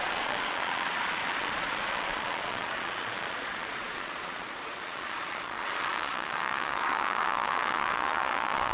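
A Boeing 737-800's twin CFM56-7B turbofan engines at takeoff thrust during the takeoff roll: a steady rushing jet noise that grows louder over the last few seconds as the aircraft comes closer.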